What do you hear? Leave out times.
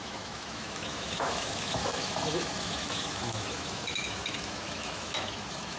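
Chicken pieces, onions and tomatoes sizzling in oil in a stainless steel pot, stirred with a metal spoon that clicks against the pot a few times.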